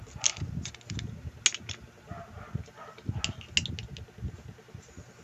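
Irregular light clicks and ticks of small metal reel parts and tools being picked up and handled on a workbench, over dull low thumps of handling.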